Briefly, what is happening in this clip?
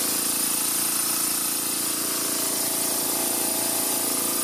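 Small homemade steam engine running at speed off a home-built boiler.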